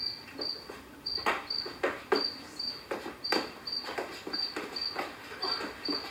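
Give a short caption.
Stage-performance audio played back from a TV.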